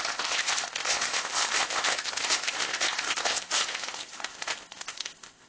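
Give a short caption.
Plastic snack wrapper crinkling as hands handle it and pull it open. This comes in two long spells with a short pause between.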